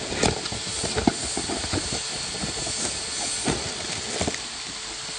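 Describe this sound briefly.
Cardboard box, paper packing shred and a plastic bag rustling and crinkling as packaged parts are handled, with irregular taps and crackles over a steady hiss.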